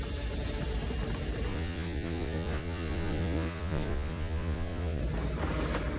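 Steady, loud cabin noise inside a BMW 335i at highway speed: the N54 twin-turbo straight-six engine running under road and wind noise.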